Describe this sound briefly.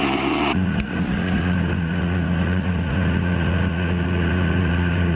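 Two-stroke Sea-Doo jet ski engine running at a steady speed under load, with the hiss of water spray and wind.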